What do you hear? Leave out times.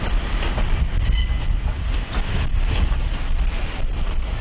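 Steam train headed by a South African Class 19D locomotive rolling past with a heavy rumble and the clank of wheels on the rails.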